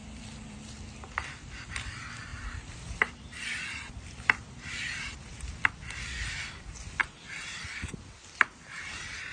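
A knife sawing through the charred crust of a smoked tomahawk steak on a cutting board. Rasping strokes alternate with sharp clicks, seven of them about every second and a half, starting about a second in.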